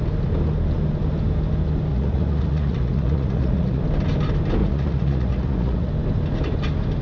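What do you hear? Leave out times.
Electric rack train of the Schynige Platte Railway running downhill, heard from the driver's cab. A steady low drone runs throughout, with short clicks and knocks at irregular intervals.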